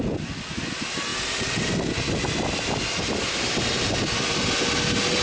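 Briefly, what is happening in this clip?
Subaru Legacy B4 3.0R's EZ30 flat-six engine free-revved with the car standing.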